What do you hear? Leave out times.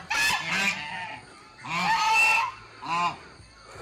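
A small flock of white domestic geese honking repeatedly, one loud call after another with short breaks in between.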